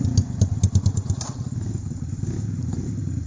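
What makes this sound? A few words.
motorcycle engine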